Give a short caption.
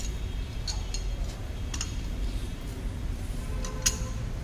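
Clinks and taps of hand tools and pipe fittings being handled around a submersible pump while a plastic threaded adapter is fitted to its outlet.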